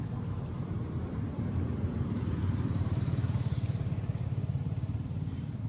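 A motor vehicle's engine running steadily, a continuous low rumble with a fast, even flutter.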